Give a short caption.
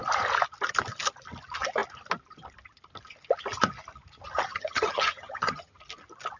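Irregular splashing and sloshing of sea water as a wet kitang longline is hauled by hand into a small fishing boat.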